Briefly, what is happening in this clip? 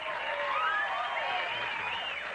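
Studio audience applauding steadily, with high whoops rising and falling over the clapping.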